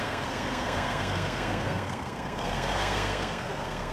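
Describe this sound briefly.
Mitsubishi Pajero Sport's engine pulling under load as the SUV crawls over diagonal off-road bumps with its rear differential locked and little wheelspin.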